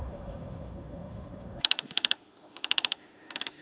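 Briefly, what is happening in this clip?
Several quick bursts of light hammer taps on bricks set in fresh mortar, knocking them level against a wooden straightedge.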